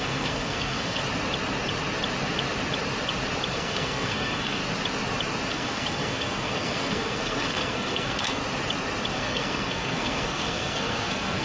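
Steady outdoor background hiss with a faint, high tick repeating evenly a little over twice a second, and a single brief click about two-thirds of the way through.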